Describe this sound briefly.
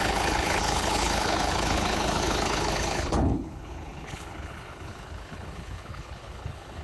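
Hyundai Tucson ix35's CRDi 16V common-rail diesel engine idling steadily, heard up close in the open engine bay.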